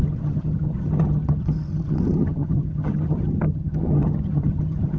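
Wind buffeting the microphone of a deck-mounted camera on a small sailboat under way, with water rushing along the hull. A few sharp knocks break through, the clearest about three and a half seconds in.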